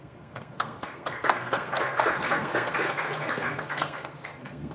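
Audience applauding: a few scattered claps at first, thickening into steady applause after about a second and a half, then dying away near the end.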